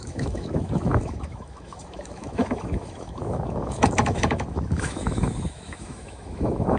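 Water lapping and splashing around a kayak, with a few light knocks near the middle and wind rumbling on the microphone.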